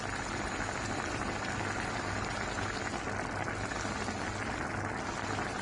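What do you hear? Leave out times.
Fish stewing in vinegar broth in an aluminium pot, the broth boiling steadily.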